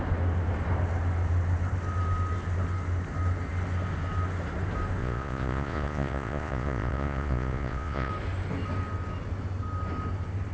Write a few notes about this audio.
a few meters from the previous location, sounds of heavy duty trucks and an excavator, (Sony PCM D50, DPA4060)